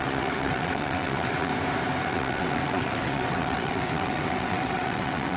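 Handheld electric air blower running steadily, blowing dust out of a heating fan's housing: an even rush of air with a faint steady tone over it, and a sharp click about two and a half seconds in.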